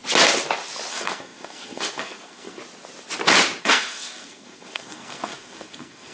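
Handling noise from a handheld camera held close to the face: a few short rubs and knocks on the microphone, the loudest about a third of a second in and again about three and a half seconds in, with faint clicks between.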